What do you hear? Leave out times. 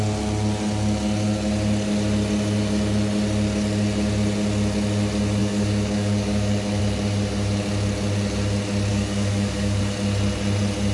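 Cabin drone of a small twin-engine propeller airplane on approach to landing: a steady propeller hum with a fast throbbing beat.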